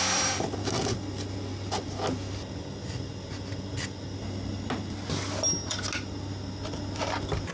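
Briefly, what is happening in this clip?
Scattered knocks and rubs of the wooden crosscut sled being moved on its tracks.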